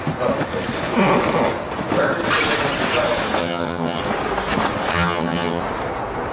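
Cardboard box and styrofoam packing being handled as the foam lid is slid out and lifted: rustling and scraping, with a few louder scrapes and one sharp knock a little past four and a half seconds in.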